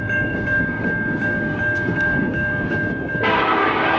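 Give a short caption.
Approaching freight locomotive.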